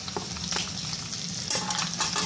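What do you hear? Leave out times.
Spice tempering sizzling in hot oil in a kadhai: mustard seeds, cumin, coriander seeds and curry leaves frying with freshly added turmeric and red chilli powder. A steady hiss runs throughout, broken by sharp clinks and knocks.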